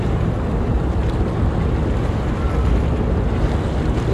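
Wind buffeting the microphone: a steady low rumble of outdoor wind noise without any distinct event.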